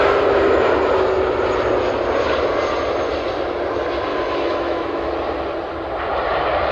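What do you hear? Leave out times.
Airbus A330-200 jet airliner landing close by. Engine noise builds as it approaches and peaks as it passes, with a high fan whine that drops in pitch.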